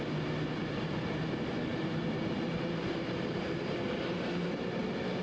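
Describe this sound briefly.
A train running at the station platform: a steady rumble with several humming tones that drift slowly up and down in pitch.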